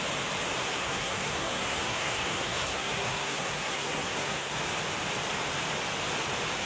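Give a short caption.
Fast mountain river rushing over boulders: steady, unbroken white-water noise.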